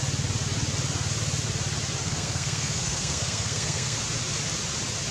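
A motorcycle engine running with a low, fast, even pulsing beat that fades steadily, over a steady hiss.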